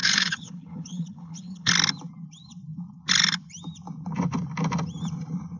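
High, thin peeps from American kestrels in a nest box, each rising then falling and repeated many times. Short, loud scratchy rustles break in four times, over a steady low hum.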